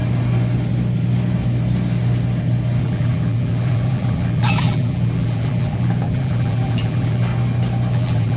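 Filled glass canning jars with metal lids being handled on a counter, giving two short clinks, about four and a half seconds in and near the end, over a steady low hum.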